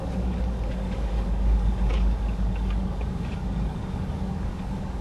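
Steady low hum of a car idling, heard from inside the cabin, with a brief swell about two seconds in. A few faint chewing sounds come through above it.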